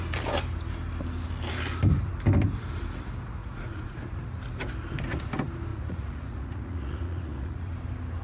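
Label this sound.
mixing cup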